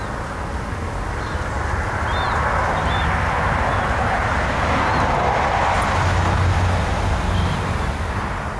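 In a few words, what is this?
ambient noise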